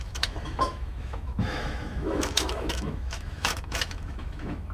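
Handling noise: a string of sharp, irregular clicks and knocks as gear is moved and set in place, over a steady low rumble.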